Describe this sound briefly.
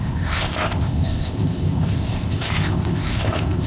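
Pages of a paperback photo book being turned and smoothed by hand: paper rustling and sliding, with a few sharper page snaps. Under it runs a faint, steady low hum.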